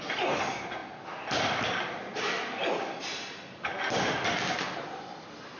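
Heavy barbell loaded with Eleiko plates touching down on a lifting platform between deadlift reps, a few heavy thuds with some clanking of the plates.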